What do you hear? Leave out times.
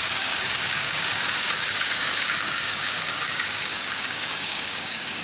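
Märklin H0 model trains running on metal M-track: light clicking of wheels over the track against a steady low hum.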